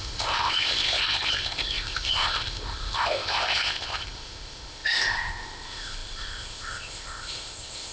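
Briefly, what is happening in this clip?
Wild birds chirping and calling over forest ambience, in several spliced stretches that change abruptly a few times.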